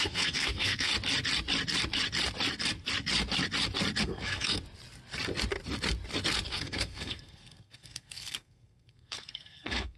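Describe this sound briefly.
A bushcraft knife blade scraping shavings off a dry wooden stick in fast, even strokes.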